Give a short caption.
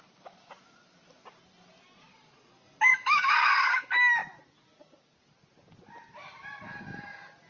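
Junglefowl rooster crowing.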